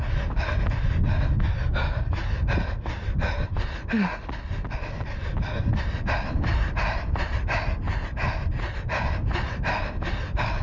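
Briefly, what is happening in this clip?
A runner's heavy panting during a hard tempo run.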